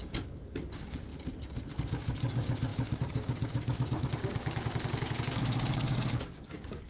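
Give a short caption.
Industrial sewing machine stitching a leather strap: rhythmic needle strokes speed up into a fast, steady run.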